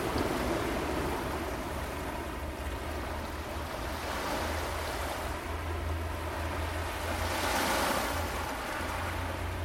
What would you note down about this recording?
Sound of the waves, On the coast, Zoom H2n MS+XY +Sptial Audio